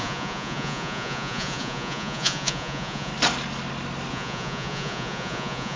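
Steady low hum of an idling engine that comes in just after the start, with a few short sharp clicks a little past the middle.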